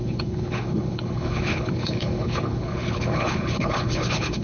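Marker drawing on a paper fortune teller: faint scratching strokes, quickening into a rapid run of short strokes near the end.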